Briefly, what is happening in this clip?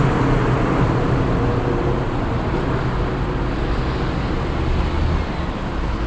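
Steady rumbling background noise with no distinct events.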